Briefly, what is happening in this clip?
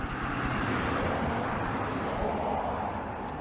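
A car driving past on the road.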